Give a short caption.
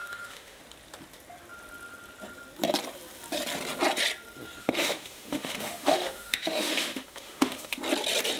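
Metal ladle scraping and clanking against a large metal pot as thick biryani masala paste is stirred on the stove.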